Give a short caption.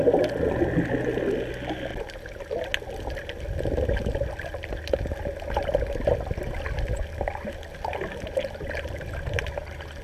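Muffled underwater water movement and gurgling picked up through a camera's waterproof housing while snorkelling, with scattered faint clicks.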